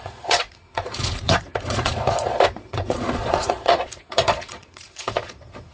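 Paper and card pages being folded and creased by hand: light crinkling broken by a handful of sharp clicks and taps, roughly a second apart.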